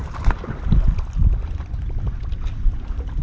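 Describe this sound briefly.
Wind rumbling on the microphone, with scattered short clicks and knocks over it.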